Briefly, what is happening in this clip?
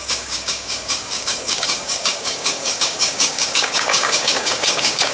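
Miniature ride-on steam locomotive modelled on the LMS Coronation class no. 6220 'Coronation' working a passenger train: a fast, even run of exhaust chuffs over steam hiss, growing louder as it approaches.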